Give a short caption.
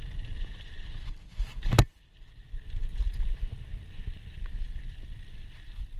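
Scott Scale 960 hardtail mountain bike ridden over dirt rollers and jumps: a rough rumble of tyres on dirt and the bike rattling, with scattered sharp knocks.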